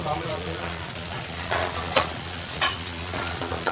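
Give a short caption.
Food sizzling in stainless steel bibimbap bowls heating on the lit gas burners of a commercial range, over a steady low kitchen hum. A few sharp metal clinks come from the bowls and utensils being handled.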